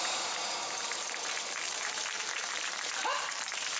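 Audience applauding: steady dense clapping, with one short voice call about three seconds in.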